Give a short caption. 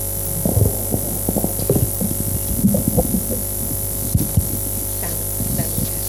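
Steady low electrical hum.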